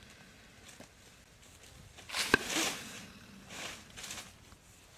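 Dry leaves and undergrowth rustling in a few short bursts as a large crocodile is disturbed in the leaf litter, with a sharp snap about two seconds in.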